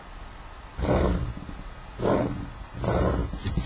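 A pencil drawn firmly along the edge of a plastic set square on paper, in three strokes about a second apart, going over a construction line to darken it.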